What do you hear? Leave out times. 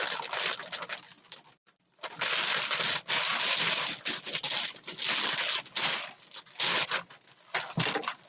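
Packaging being pulled and torn off a LARP sword: irregular bursts of crinkling and tearing.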